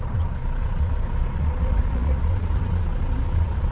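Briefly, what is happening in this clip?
Off-road trial truck's engine running under load as the truck crawls and climbs through a dirt pit.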